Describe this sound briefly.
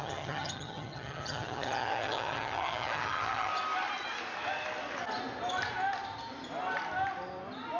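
A basketball dribbled on a hardwood gym floor, its bounces mixed into continuous unintelligible voices from the crowd and players echoing in a large gym.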